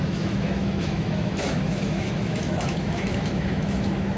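Steady low hum and running noise inside a TTC streetcar, with one sharp clack about one and a half seconds in.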